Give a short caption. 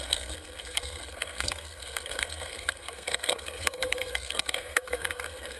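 Mountain bike climbing over roots and rock, heard through a handlebar-mounted camera: a steady low rumble with frequent clicks and rattles as the bike jolts on the rough trail.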